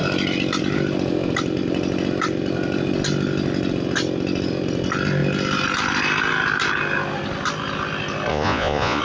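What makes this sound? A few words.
chainsaw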